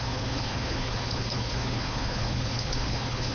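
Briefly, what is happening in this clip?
Computer mouse clicking.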